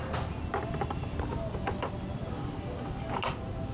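A few scattered light clicks and knocks as the Lego vending machine and coins are handled, the loudest about three and a half seconds in.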